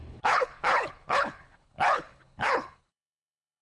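A dog barking five times in quick succession, each bark short and loud.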